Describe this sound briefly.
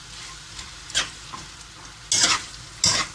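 A spatula scraping and knocking against a wok as fried onions and chickpeas are stirred: short sharp scrapes in irregular runs, some twenty in all, with brief pauses between.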